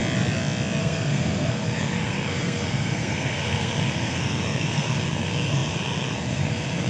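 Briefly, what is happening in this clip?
Electric hair clippers running with a steady buzz while cutting hair.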